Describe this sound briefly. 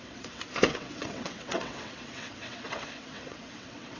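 Irregular light clicks and taps of hands handling metal parts and tools around a 1949 Chevy 3100's transmission and torque-tube ball housing, over a steady hiss.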